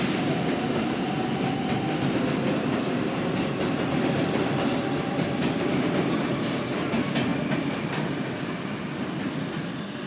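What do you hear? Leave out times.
An R188 subway train pulling out of the station on elevated track. Its motors give a slowly rising whine over a steady rumble of wheels on rail, with a few sharp clicks over the rail joints.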